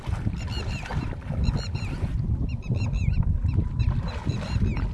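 Bare feet sloshing and splashing through shallow water in a flooded rice paddy, over a steady low rumble of wind on the microphone. Short runs of rapid, high chirps from birds come and go several times.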